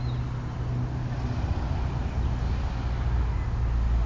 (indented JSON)
{
  "title": "Adrianópolis, Manaus - Amazonas, Brésil - Rua Teresina at down",
  "date": "2012-07-18 18:02:00",
  "description": "In one of the few streets still arborized of Manaus, some birds maintain a pastoral soundscape punctuated by the steady stream of cars. Some children home from school.",
  "latitude": "-3.11",
  "longitude": "-60.01",
  "altitude": "75",
  "timezone": "America/Manaus"
}